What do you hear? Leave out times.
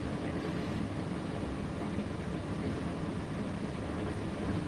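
Indesit IDC8T3 condenser tumble dryer running mid-cycle: a steady, mostly low sound of the motor, fan and turning drum, with a few light clicks.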